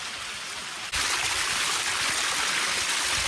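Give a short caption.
Hot spring water pouring from a plastic pipe and splashing down over rocks.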